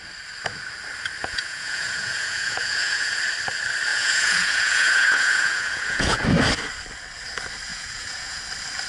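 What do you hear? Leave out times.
Skis scraping and hissing over groomed snow through a run of turns, swelling and fading as the edges bite in each turn.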